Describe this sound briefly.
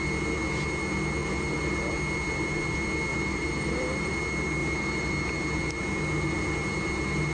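Cabin noise of a McDonnell Douglas MD-90 taxiing, heard from inside the passenger cabin. Its rear-mounted IAE V2500 turbofans run at taxi power, giving a steady high whine over a low rumble.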